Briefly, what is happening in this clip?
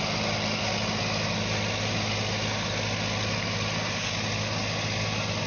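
Farmtrac 60 tractor's diesel engine running under load, hauling a trolley loaded with paddy out of a soft harvested field.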